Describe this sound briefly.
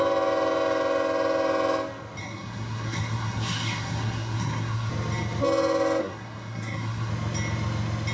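Freight train led by two GE ES40DC diesel locomotives sounding its horn for a grade crossing.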